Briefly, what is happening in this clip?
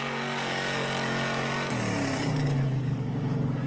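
Gasoline pickup truck engine at full throttle pulling a truck-pull sled.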